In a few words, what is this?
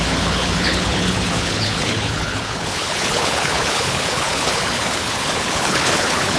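waves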